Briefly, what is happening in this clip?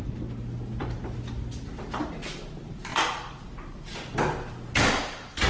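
Dorm room doors being opened and shut: a few short knocks and thumps.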